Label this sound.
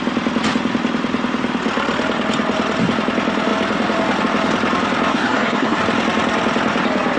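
tractor engine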